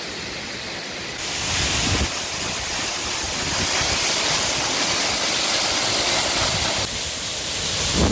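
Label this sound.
waterfall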